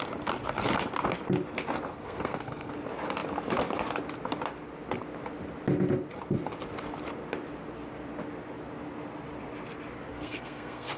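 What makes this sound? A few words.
foil bag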